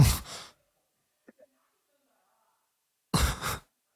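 A man sighing close into a microphone, a breathy exhale near the start. Near the end come two short breathy puffs of breath.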